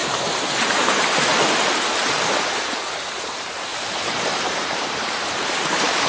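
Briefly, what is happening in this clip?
Small waves washing onto a sandy beach.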